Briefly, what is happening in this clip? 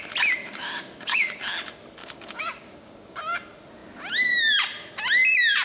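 Superb lyrebird singing a long, varied string of mimicked calls.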